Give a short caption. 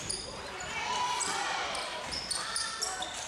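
Basketball bounced and dribbled on a hardwood gym floor during a game, with short sneaker squeaks and shouted calls ringing in a large hall.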